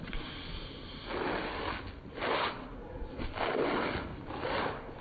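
A pug's noisy breathing: four short, unpitched huffs through the nose and mouth, the loudest a little before the end.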